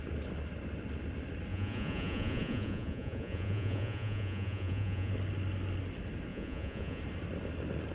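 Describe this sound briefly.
A 2002 Chevrolet Silverado's Duramax 6.6-litre V8 turbodiesel pickup driving on a snowy track, heard as a steady low rumble. Wind buffets the microphone of the camera mounted on the outside of the truck.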